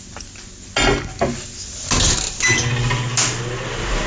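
A few clunks as a bowl goes into a microwave oven and its door shuts, then the microwave starts and runs with a steady low hum, heating the water further.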